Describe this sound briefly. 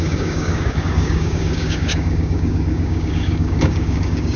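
1968 Ford Galaxie's 390 four-barrel V8 idling steadily.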